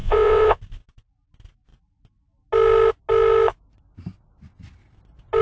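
British telephone ringback tone, heard down the line while a call rings out: two double rings about three seconds apart, with a third beginning near the end.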